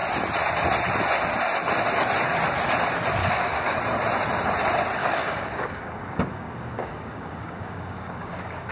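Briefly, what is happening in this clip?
Metal shopping cart rolling over asphalt, its wheels and wire basket rattling steadily.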